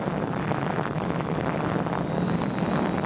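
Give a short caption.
Wind rushing over the microphone of a camera carried on an Easy Glider Pro RC motor glider in flight, mixed with the buzz of its electric motor and propeller.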